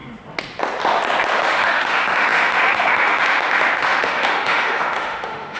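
Audience applauding at the end of a piece. The clapping starts about half a second in, builds, then fades away near the end.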